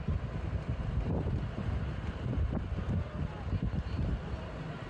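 Wind buffeting the microphone in uneven gusts, with faint voices of people around the track underneath; the gusting eases near the end.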